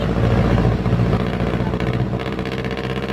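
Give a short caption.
Jeepney engine running steadily under way, heard from inside the open-sided passenger cabin.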